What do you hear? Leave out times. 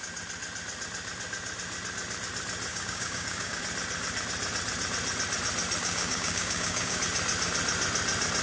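Chassis of a 3/4-inch-scale 4-8-4 Northern live steam locomotive running on a test stand, its cylinders and Walschaerts valve gear and rods driving the spinning wheels.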